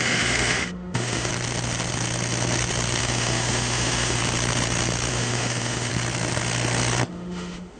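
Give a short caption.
Stick welding with a Lincoln 225 AC arc welder.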